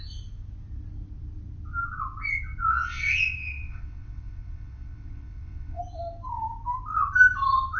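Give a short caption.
Juvenile pied butcherbird singing: a run of short, fluting whistled phrases that glide up and down in pitch, with pauses between them. The last phrase climbs steeply.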